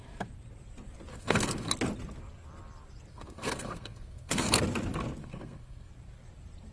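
Wire-mesh cage fish trap rattling and scraping in three short bursts as fish are taken out of it by hand; the loudest comes about four and a half seconds in.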